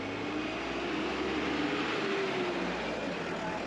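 A bus driving past close by: its engine note and tyre noise build to their loudest about halfway through, then the engine note drops as it goes by.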